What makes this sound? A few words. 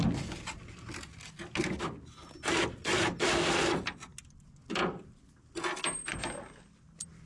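impact driver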